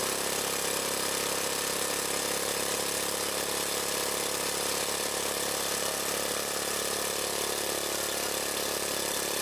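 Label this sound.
tiller engine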